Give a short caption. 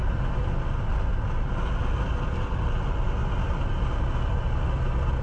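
Semi truck's engine and road noise while driving: a steady low drone that stays even throughout, with faint steady tones above it.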